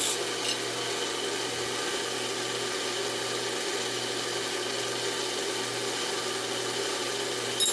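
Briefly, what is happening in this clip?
Steady machine hum.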